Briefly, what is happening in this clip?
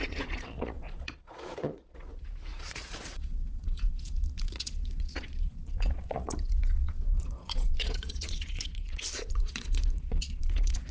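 Close-miked chewing and biting of a sauce-coated grilled chicken drumstick, a dense run of irregular sharp clicks and wet mouth sounds.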